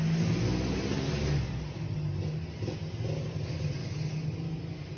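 Broadcast sound from the CRT television's speaker, heard in the room: a steady low rumble with deep, shifting tones.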